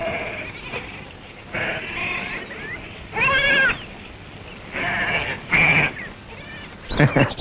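A goat bleating several times, each call short with a wavering, quavering pitch.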